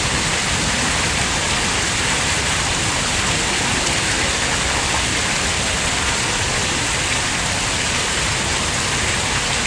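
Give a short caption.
Water from a tiered park fountain falling and splashing into its basin: a steady, even splashing hiss.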